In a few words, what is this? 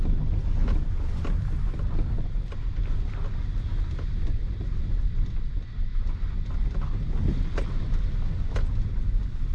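car interior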